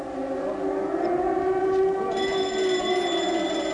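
Air-raid sirens wailing in the distance, several overlapping tones slowly rising and falling, sounding an air raid. A thin higher steady whine joins a little past halfway.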